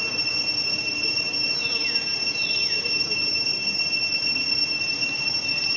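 Steady, high-pitched insect drone, with two short falling calls about one and a half and two and a half seconds in.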